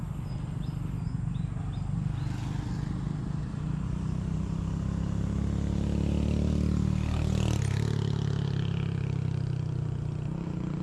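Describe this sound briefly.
A motor vehicle's engine passing by.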